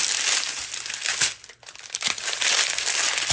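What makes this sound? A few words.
plastic bags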